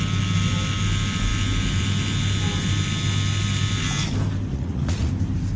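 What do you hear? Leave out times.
Cartridge tattoo machine buzzing steadily as its needle lines the tattoo into skin.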